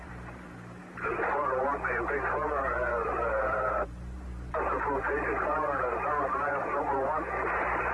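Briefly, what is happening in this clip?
A man's voice over a narrowband two-way radio link, too garbled to make out.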